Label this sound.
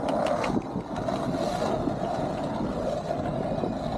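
wheelchair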